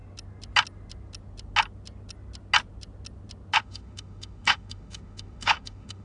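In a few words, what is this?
clock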